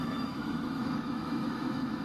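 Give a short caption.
Webasto diesel heater running steadily at full load: its combustion air fan and burner make a constant rushing drone with a thin steady whine above it.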